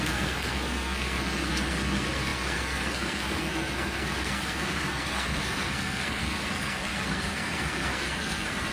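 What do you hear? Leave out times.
H0-scale model freight cars rolling steadily along the track, a continuous wheel-on-rail rumble and hiss with occasional faint clicks.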